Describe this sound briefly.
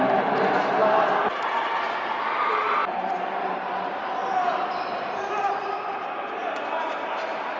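Sepak takraw rally: sharp knocks of the ball being kicked and struck back and forth, over voices calling and shouting throughout.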